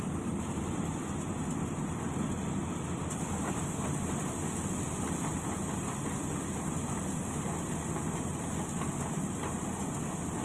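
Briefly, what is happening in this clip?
Dasmesh combine harvester running steadily at working speed, its engine and threshing machinery giving a loud, even mechanical din while the unloading auger pours grain into a trailer.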